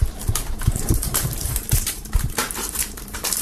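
Plastic shrink-wrap film crinkling in irregular crackles as it is peeled off a CD jewel case by hand, with a few light knocks from handling the case.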